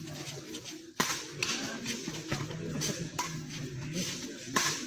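Badminton rackets striking a shuttlecock during a doubles rally: a series of sharp cracking hits about a second apart, the loudest about a second in.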